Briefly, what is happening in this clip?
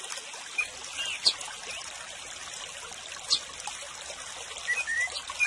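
Running water of a stream, a steady rush.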